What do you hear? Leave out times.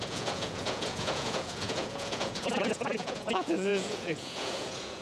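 A cleaning station's steel scraper blade scraping concrete residue off a steel formwork table, a dense run of scratching and clattering.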